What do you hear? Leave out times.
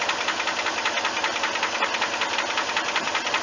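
Eight-cylinder gas engine of a 1971 International Loadstar 1700 dump truck running.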